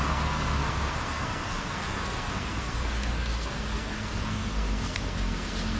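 City street traffic: cars and other motor vehicles running past as a steady low rumble, with an engine hum settling in during the second half and one brief sharp sound about five seconds in.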